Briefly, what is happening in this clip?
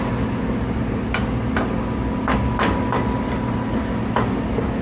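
Wooden spatula tapping and scraping against a nonstick skillet while scrambling eggs.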